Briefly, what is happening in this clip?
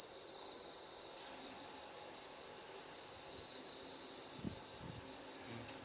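A chorus of night insects singing steadily at one high pitch, the continuous trilling of crickets on a late-summer night.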